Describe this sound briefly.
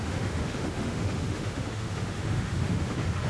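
Intamin log flume boat running through its water channel.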